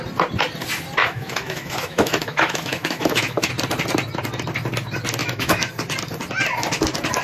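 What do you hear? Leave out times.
Small claw hammer tapping quickly and evenly on a wooden end cap, driving it into a tube roller for a homemade belt sander.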